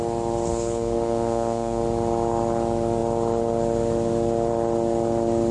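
A steady hum with a stack of even overtones, rising slightly in level about two and a half seconds in.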